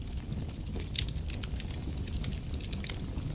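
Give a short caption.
Wood logs burning in a fireplace: a steady crackle of frequent small pops over a low rumble of the flames.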